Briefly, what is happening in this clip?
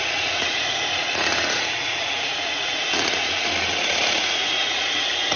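Electric hand mixer running steadily, its twin beaters whipping cream and condensed milk in a glass bowl, with a few brief louder patches along the way.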